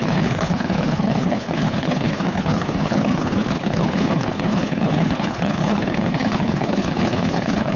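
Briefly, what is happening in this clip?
Fireworks display: a short high whistle.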